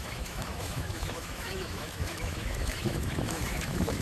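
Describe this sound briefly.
Wind buffeting a phone microphone as a steady low rumble.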